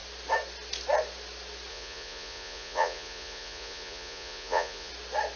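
Dog barking: five short single barks, spaced unevenly, two close together about half a second in and two near the end.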